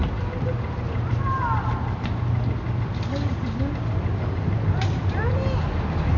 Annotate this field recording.
Biesentaler Straße 6, Berlin - Quiet Sunday afternoon. [I used the Hi-MD-recorder Sony MZ-NH900 with external microphone Beyerdynamic MCE 82], Biesentaler Straße 6, Berlin - Ein ruhiger Sonntnachmittag. [Aufgenommen mit Hi-MD-recorder Sony MZ-NH900 und externem Mikrophon Beyerdynamic MCE 82]